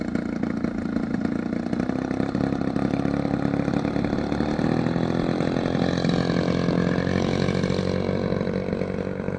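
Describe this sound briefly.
Radio-controlled model airplane's engine running at takeoff power.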